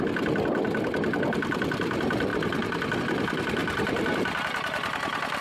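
Kubota ZT155 single-cylinder diesel engine on a walk-behind power tiller, running under load with a rapid, even beat. Under it is a lower rushing noise that stops about four seconds in.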